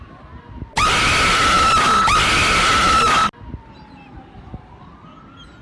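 A high-pitched scream held steady for about two and a half seconds, starting about a second in and cutting off abruptly. It is loud enough to overload and distort the recording.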